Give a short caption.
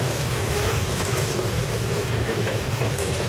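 Freight train cars (boxcars and hoppers) rolling past at speed: a steady rumble and clatter of steel wheels on the rails, with rapid clicks as the wheels pass over the track.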